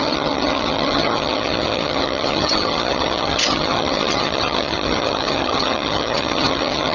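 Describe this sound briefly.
Power tool running steadily, with a few sharp clicks.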